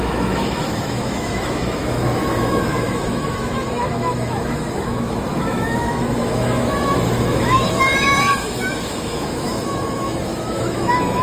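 Doctor Yellow, the 923 series Shinkansen inspection train, pulling out of the station right beside the platform, with a steady low hum and rumble from its traction motors and wheels. A brief high-pitched sound rises above it about seven and a half seconds in, and platform chatter runs underneath.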